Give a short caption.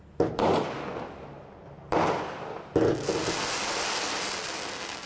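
Single-ignition multi-effect firework cake firing a series of shots.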